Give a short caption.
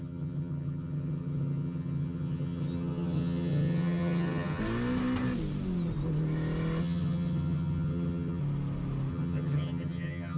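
K-swapped Honda Civic engine heard from inside the cabin, accelerating hard.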